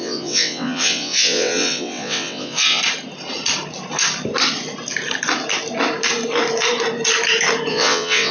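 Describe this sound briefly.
Close-miked eating sounds from grilled chicken inasal eaten by hand: chewing and lip smacking, with many sharp clicks at irregular intervals.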